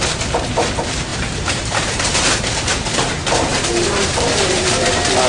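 Paper bags crinkling and rustling as a room of students shake and tilt them, the small objects inside shifting about, with low voices murmuring underneath.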